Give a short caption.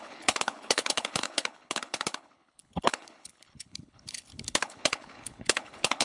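Pistols fired by a line of shooters on an outdoor range, with many shots in quick, overlapping succession.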